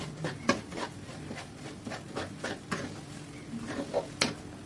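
Metal spatula stirring a thick mix of gram flour and semolina roasting in ghee in a metal kadhai, giving faint, irregular scrapes and taps against the pan, a few each second, with a couple of louder knocks.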